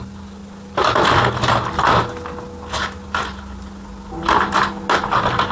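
Hand tools and small metal parts clinking and knocking on a workbench as they are handled, in two bursts of sharp clicks with a pause between.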